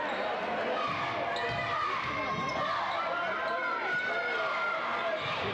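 Basketball game in a gym: the crowd talking and shouting over each other, with a ball bouncing on the hardwood court during play.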